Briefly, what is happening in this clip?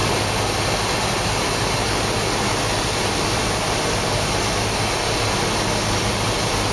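Cessna 172's piston engine and propeller running steadily in cruise, heard inside the cabin as a constant drone mixed with airflow rush.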